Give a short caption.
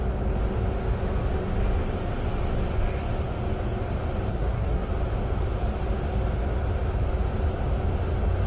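Steady low engine and road rumble heard from inside a double-decker bus driving slowly in traffic, with a faint steady hum and no sudden sounds.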